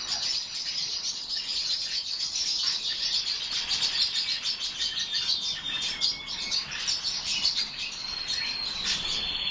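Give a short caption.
Pet finches, among them a male Eurasian bullfinch, chirping and singing without a break.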